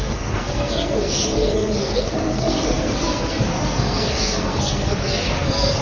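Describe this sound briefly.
Many birds chirping and calling at once: a dense chatter of short, high chirps over a steady low background rumble.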